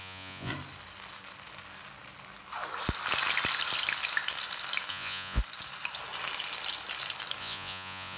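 Urad dal vadai deep-frying in hot oil in a steel kadai, a steady sizzle that swells about three seconds in as another patty of batter goes into the oil. A few light knocks come soon after, and one sharp knock a little past halfway.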